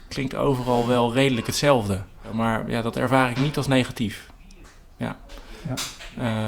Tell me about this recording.
Joost over de geluiden van de Stevenshof, talking about the sounds of the Stevenshof